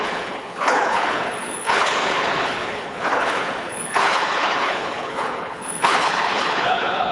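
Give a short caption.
Automatic livestock draft gate swinging open and shut again and again at speed.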